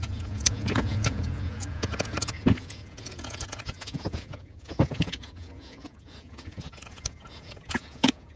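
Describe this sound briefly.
Small metal pressure-washer pump parts clinking and knocking against each other and the steel vise as they are handled, in scattered sharp clicks.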